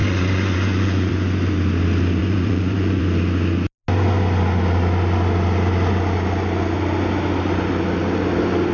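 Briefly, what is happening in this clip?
CAT Challenger MT755B rubber-tracked tractor's diesel engine running steadily under load as it pulls a cultivator through the soil.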